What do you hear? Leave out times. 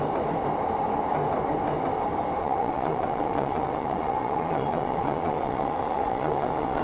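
A JR East E233-3000 series electric commuter train running through at speed.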